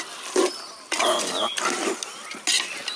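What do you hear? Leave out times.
A metal ladle scraping and clanking against an aluminium cooking pot as pieces of country chicken are stirred, with about five sharp clanks. After a sudden cut, a steady bed of faint crackling from a pot on a wood fire.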